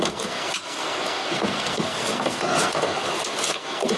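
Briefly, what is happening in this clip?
Irregular small clicks, knocks and rattles of metal parts as the centre switch panel of a 1969 Morris Mini dashboard is worked loose by hand.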